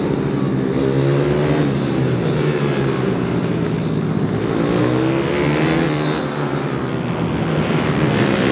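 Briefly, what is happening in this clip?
Several 190 cc single-cylinder minibike engines racing past, their pitch rising and falling as the riders go on and off the throttle through the corners.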